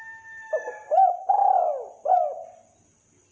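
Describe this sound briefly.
Spotted dove (tekukur) cooing: about eight phrases, each a quick run of several rounded coo notes.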